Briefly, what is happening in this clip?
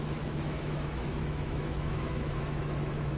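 Waves and splashing in the shallows of a lakeshore as a man thrashes about in the water, with wind rumbling on the microphone and a motorboat engine droning steadily across the lake.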